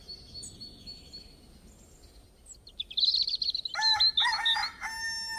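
Small birds chirping faintly, growing busier about three seconds in, then a rooster crowing once near the end in one long call of nearly two seconds.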